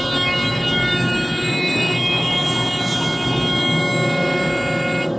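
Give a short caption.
Elevator car's fire service buzzer sounding steadily and harshly, the audible signal of a fire service Phase I recall to the main floor.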